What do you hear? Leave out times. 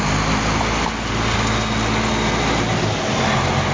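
Street traffic.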